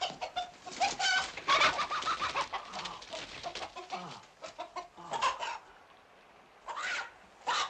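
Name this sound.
chicken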